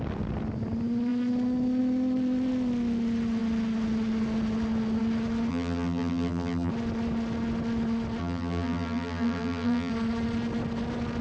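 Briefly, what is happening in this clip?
A small drone's electric motors and propellers running steadily, as heard from its onboard camera.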